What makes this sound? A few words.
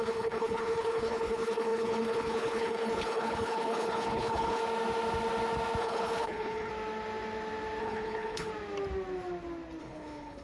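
cooling fan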